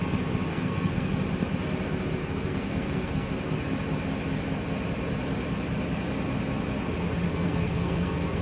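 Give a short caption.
Ford F-150's 5.4 Triton V8 idling steadily with an even low rumble.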